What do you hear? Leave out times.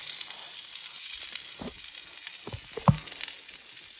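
Food sizzling steadily in a wire grill basket on top of a small wood-burning tent stove, with several sharp knocks and clicks as wood is handled.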